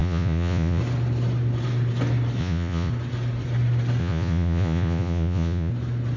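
1970s three-phase electric arc furnace arcing as it melts scrap steel: a loud, steady low hum with irregular crackling over it.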